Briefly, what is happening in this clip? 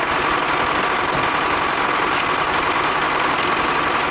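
Small motor of a homemade mini tractor running steadily with a fast, even rattle.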